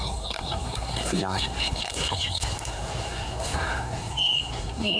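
Outdoor ambience with a bird chirping, short high calls repeated about four a second, and a couple of sharp clicks. A single spoken word comes about one and a half seconds in.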